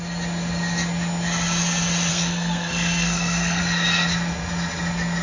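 Tormach 1100MX CNC mill cutting aluminium with an end mill under coolant spray: a steady machine hum under the hiss of cutting and coolant, with higher-pitched cutting noise coming in twice, about one and a half and two and a half seconds in.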